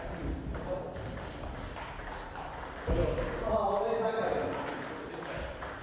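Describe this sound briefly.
Table tennis ball clicking back and forth between bats and table in rallies.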